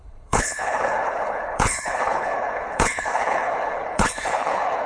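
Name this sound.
pistol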